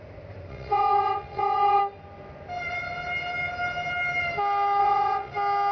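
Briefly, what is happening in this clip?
Diesel locomotive horns on a double-headed Romanian train (LDH1500 diesel-hydraulic and GM/EGM 'Jimmy') sounding a long run of loud toots as it approaches: single short blasts, quick pairs and longer two-tone chords. Under the horns the locomotives' diesel engines rumble louder and louder as the train draws near and passes.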